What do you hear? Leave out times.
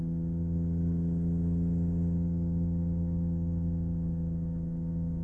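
Rotax 582 two-stroke engine of a Chinook Plus 2 ultralight running steadily, heard through the aircraft intercom.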